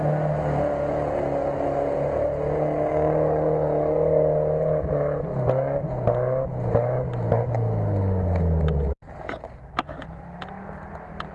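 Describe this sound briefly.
Off-road 4x4 engines working hard in deep mud, the revs rising and falling as the vehicles push through.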